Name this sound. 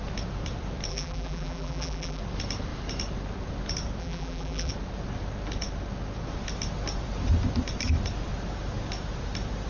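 computer mouse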